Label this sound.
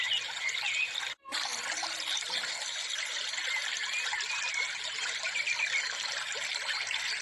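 water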